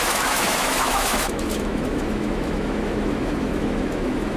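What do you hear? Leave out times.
A chorus of many caged laying hens calling together, over a steady low machine hum.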